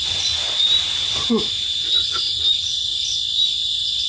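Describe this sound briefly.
Night-time insect chorus.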